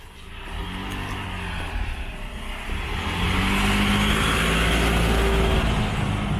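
A minivan moving off and driving slowly past close by, its engine running with tyre noise on the road. It builds up about half a second in, is loudest in the middle and eases off near the end.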